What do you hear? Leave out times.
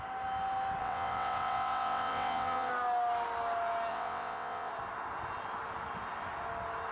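Whine of the electric motor and 7x5 propeller of a foam RC Eurofighter Typhoon jet model in flight.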